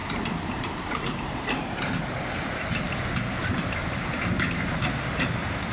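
Fast-flowing Danube floodwater rushing past: a steady noisy rush with many small splashing ticks scattered through it.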